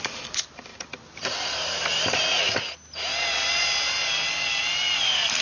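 Power drill with its torque clutch set low, driving a longboard truck mounting bolt in two steady whining runs. Near the end the second run breaks into a rapid clicking as the clutch slips: the bolt is tight and the clutch has stopped the drilling.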